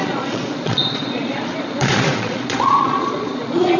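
A volleyball being hit during a rally in a gym hall: a sharp smack about two seconds in and a lighter one just after, each followed by the hall's echo, with short shouted calls from the players.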